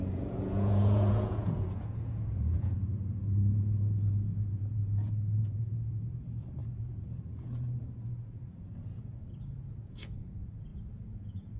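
Motor vehicle engine running, loudest about half a second in and then slowly fading over the next several seconds. Two sharp clicks come later.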